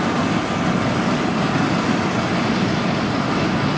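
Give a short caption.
Waste-to-oil pyrolysis plant machinery running, a steady mechanical hum with a constant rushing noise over it.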